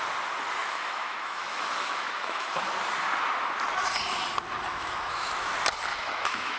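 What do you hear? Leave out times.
Ice hockey in play: skate blades scraping the ice and repeated sharp clacks of sticks, puck and boards.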